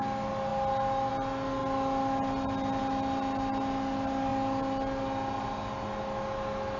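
Steady electric machine hum with several held tones, typical of the tube bender's 5 hp three-phase hydraulic power unit running at idle.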